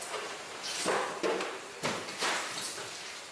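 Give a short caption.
A knife slicing through a raw tuna loin on a wooden counter.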